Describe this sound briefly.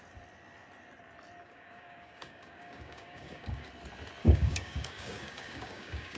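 HO scale model train running: the CSX locomotive's small electric motor gives a steady faint whine.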